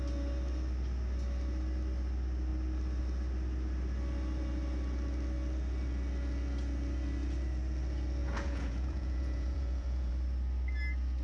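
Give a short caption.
A machine running.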